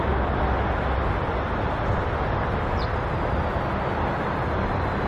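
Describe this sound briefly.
A lashup of 81 Class diesel-electric locomotives, each with an EMD two-stroke V16, working a loaded grain train as it approaches: a steady low engine rumble under an even hiss.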